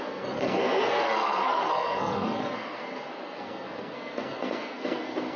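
Motorcycle engine running and revving up about half a second in, echoing in a large hall, over a crowd's murmur.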